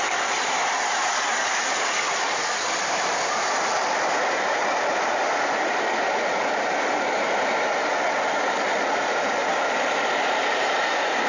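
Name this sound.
steam train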